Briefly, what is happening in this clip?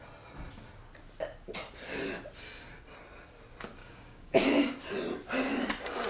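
A man sobbing.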